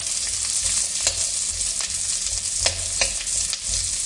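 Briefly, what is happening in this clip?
Peeled garlic cloves sizzling in hot ghee in a metal kadai, stirred with a perforated steel ladle that scrapes and clicks against the pan now and then.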